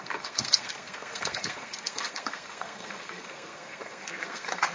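Dogs eating dry food from feeders: irregular small clicks, rattles and crunches of kibble.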